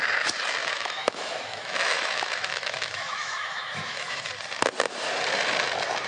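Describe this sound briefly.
Fireworks going off: scattered sharp bangs of launches and bursting shells over a steady hiss and crackle.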